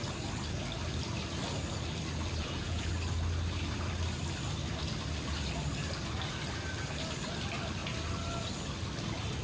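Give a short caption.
Garden pond fountain spraying and splashing steadily onto the water surface.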